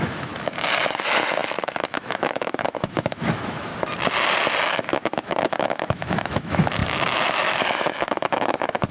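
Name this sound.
fireworks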